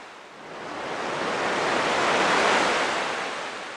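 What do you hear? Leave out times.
Ocean waves breaking.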